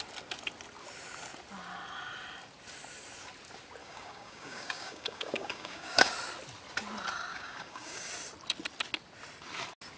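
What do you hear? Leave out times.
Hands handling and breaking apart crispy grilled fish, making scattered crackles and clicks.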